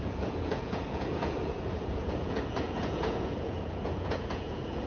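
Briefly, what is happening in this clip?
New York City subway train passing through an elevated station: wheels clacking over rail joints with high-pitched wheel squeal.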